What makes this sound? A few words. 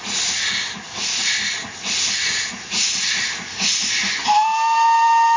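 steam locomotive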